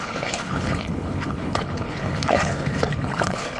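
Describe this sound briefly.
Fish thrashing in shallow muddy water, with irregular splashes and sloshing and a few louder slaps.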